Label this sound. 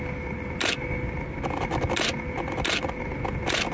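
clicks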